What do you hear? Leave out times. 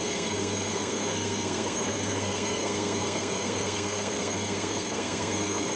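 Metal lathe turning down an annealed steel cold chisel: motor and gear whine over the noise of the tool cutting.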